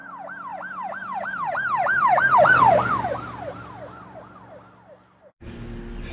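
Police siren wailing in a fast up-and-down yelp, about four sweeps a second. It grows louder to a peak about three seconds in, fades, and cuts off suddenly just before the end.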